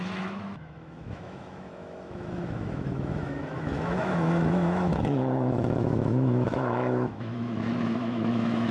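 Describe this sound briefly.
Mitsubishi Lancer Evolution rally car's turbocharged four-cylinder engine revving hard, its pitch climbing and dropping with each gear change and lift as it drives past. The sound jumps abruptly a few times between passes.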